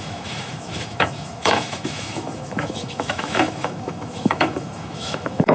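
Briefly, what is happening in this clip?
Thick wooden tree-trunk slices and cut wooden blocks set down one by one on a plastic-sheeted workbench: a series of sharp wooden knocks.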